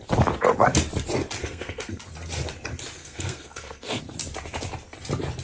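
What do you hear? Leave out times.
Shar-pei dog at play on a tiled floor.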